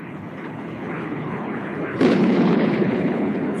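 Mace cruise missile launch: a rushing roar that builds steadily, then jumps suddenly louder a little over two seconds in as the rocket ignites.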